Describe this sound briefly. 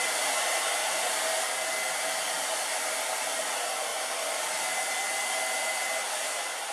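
Hand-held blow dryer running steadily, blowing poured acrylic paint across canvases.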